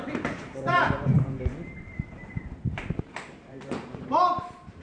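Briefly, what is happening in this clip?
Boxing gloves landing punches on bodies and headguards during sparring, with irregular knocks and thuds and feet shuffling on the canvas mat. Voices in the gym call out over it, with a few short shouts.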